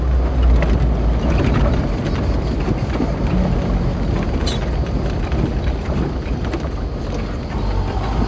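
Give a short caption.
Open-top 4x4 driving over a rough dirt track: a steady low rumble of engine and wind buffeting the microphone, with a few sharp knocks and rattles from the bumps.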